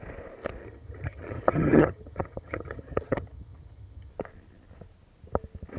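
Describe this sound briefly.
Handling noise from a toddler grabbing and touching the camera.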